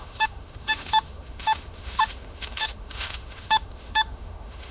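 Metal detector giving about seven short, high beeps, several in quick pairs, as its coil sweeps back and forth over the ground and signals buried metal. A couple of brief rustles come in between.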